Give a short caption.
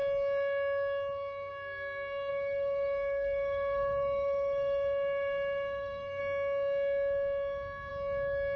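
Whelen Vortex R-4 Finback tornado siren sounding one steady, unchanging tone during its weekly test. The loudness dips briefly now and then as the rotating horn head turns away.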